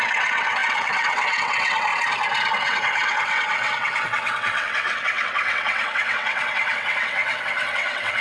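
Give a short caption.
Sound decoder in a model Class 47 diesel locomotive playing the Class 47's Sulzer diesel engine through a pair of small speakers. The engine runs steadily.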